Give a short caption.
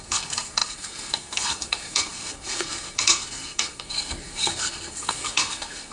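Dry straw being pushed by hand into the neck of a plastic bottle: irregular crackles, scrapes and clicks of straw against the plastic.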